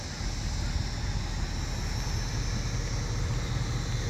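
Ford Mustang GT's 5.0-litre V8 idling with a steady low rumble.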